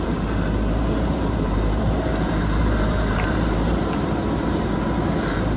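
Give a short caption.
JCB 3DX backhoe loader's diesel engine running steadily as the backhoe digs into rocky soil.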